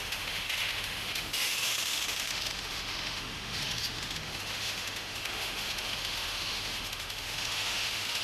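Pressure washer jet spraying water onto a small air-cooled two-stroke engine: a loud, steady hiss of spray that swells and eases as the wand moves, over a steady low hum.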